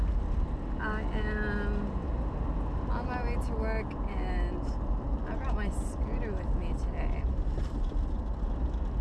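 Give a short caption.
Steady low rumble of a car's engine and road noise heard inside the cabin while driving, with short stretches of a woman's voice over it.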